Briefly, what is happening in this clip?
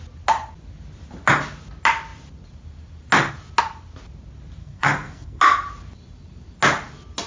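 Table-tennis ball being hit back and forth and bouncing on the table, some shots struck with improvised bats such as a clapperboard and a folding tray.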